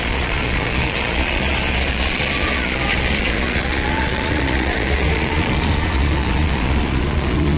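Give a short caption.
Road traffic: cars driving past with a steady rumble of tyres and engines.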